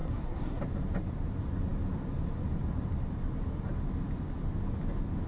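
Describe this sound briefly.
Steady low rumble of airflow and engines inside the cabin of a Boeing 787-8 during its landing.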